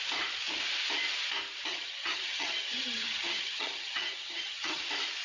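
Chopped shallots and garlic sizzling in hot oil in a small kadai while a spatula stirs and scrapes them, with a scrape every half second or so. They are being sautéed until they just begin to change colour.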